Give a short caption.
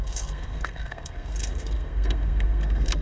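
A bunch of keys jangling and clinking in short bursts, over a steady low rumble.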